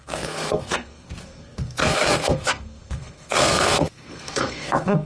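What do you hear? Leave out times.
Chef's knife slicing a red onion into thin slices on a wooden cutting board: about five slow strokes, each a crisp rasp through the onion ending in a tap of the blade on the wood.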